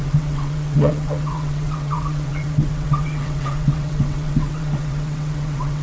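Marker pen writing on a whiteboard: faint short squeaks and soft taps of the tip on the board, over a steady low hum.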